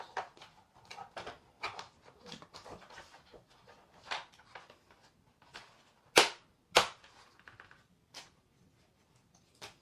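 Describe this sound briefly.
Hands fitting a battery pack into an RC monster truck's plastic battery tray.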